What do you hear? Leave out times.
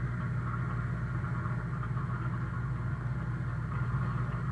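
Dishwasher running its wash cycle, heard from inside the tub: the circulation pump motor hums steadily under a constant hiss of water spraying onto the dishes.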